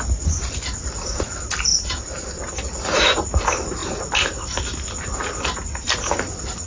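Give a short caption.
Close-up eating sounds of a person chewing and smacking her lips while eating rice and curry with her fingers, in irregular short wet clicks and smacks. A steady high-pitched whine runs underneath.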